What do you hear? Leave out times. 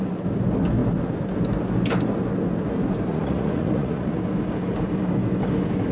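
Vehicle engine running steadily under road and wind noise while descending a winding mountain road.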